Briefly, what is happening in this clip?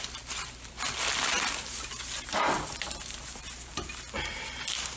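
Plastic topsoil bag crinkling as soil is poured from it into a planter and pressed in by hand, with a few brief louder rustles.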